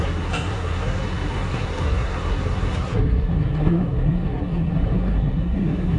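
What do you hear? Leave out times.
Skid-steer loader's diesel engine running steadily, heard from its cab, with its note shifting a few times and occasional clanks.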